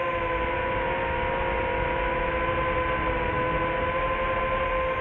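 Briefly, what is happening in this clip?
Steady hum of a small drone's spinning propellers, with several tones whose pitch wavers slightly up and down together.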